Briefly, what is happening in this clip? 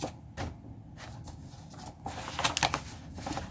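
Paper pages of a workbook being handled and turned by hand: a run of short, scratchy rustles and crinkles with brief pauses between them.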